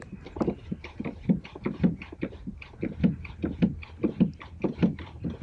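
Jeep Wrangler JL driver's seat height lever being pumped over and over, a rapid run of faint clicks about three a second, ratcheting the seat up to its highest position.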